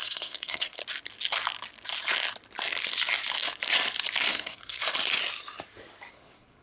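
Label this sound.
foil wrapper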